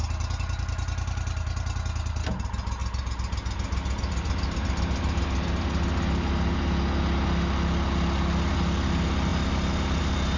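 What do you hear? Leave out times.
ProDrive surface-drive outboard mud motor pushing a flat-bottom boat at speed: a loud, steady engine drone with the rush of water underneath.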